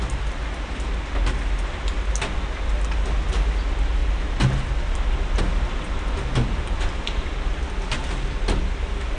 berlin, sanderstraße: vor restaurant - the city, the country & me: in front of a restaurant
under porch of the restaurant
the city, the country & me: july 17, 2012
99 facets of rain